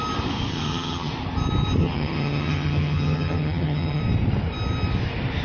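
A heavy vehicle's reversing alarm giving evenly spaced beeps over the low running of a diesel engine. The beeps stop shortly before the end.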